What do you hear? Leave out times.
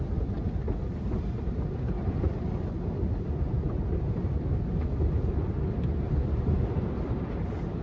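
Automatic car wash running over the car, heard from inside the cabin.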